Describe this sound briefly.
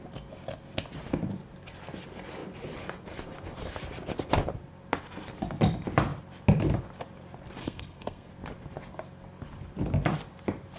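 Rustling and crinkling of a white paper-like embroidery stabilizer sheet and felt being handled by hand, with scattered light taps.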